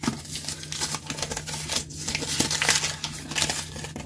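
Handling noise of rustling and crinkling with scattered small clicks, as hands work with the razor's parts and packaging, over a steady low hum.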